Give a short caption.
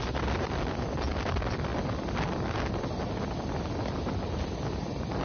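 Wind buffeting the microphone at the open door of a moving passenger train, over the steady rumble of the coaches running on the track.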